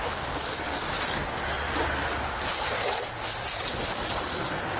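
Garden hose spray nozzle sending a steady stream of water over a soaped car's fabric convertible top and body, rinsing off the wash solution.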